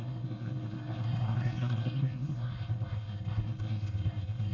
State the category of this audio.
Sound effects > Vehicles